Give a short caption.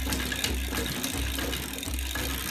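Homemade magnet-assisted bicycle drive rig running: rapid, irregular clicking and rattling from its swinging lever arms, rollers, chain and sprocket, over a steady hum.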